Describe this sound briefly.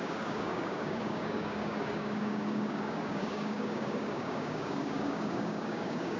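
R42 subway cars hauling a garbage work train, running out of the station with a steady rumble of wheels on rail and a low hum.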